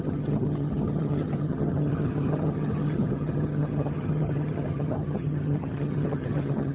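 Motorbike engine running steadily while riding a rough dirt track, with wind noise on the microphone.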